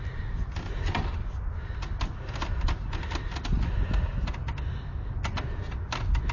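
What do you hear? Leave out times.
Irregular sharp knocks and clicks, dozens of them scattered throughout, over a steady low rumble.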